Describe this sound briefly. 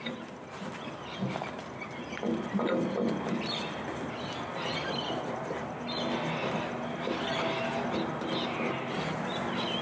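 Irregular metal clinks, knocks and scraping as a boat's rudder stock flange is lined up under the hull and its bolts are fitted by hand.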